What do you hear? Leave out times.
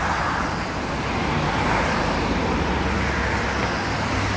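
Street traffic.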